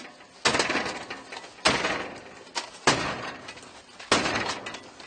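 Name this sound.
battering ram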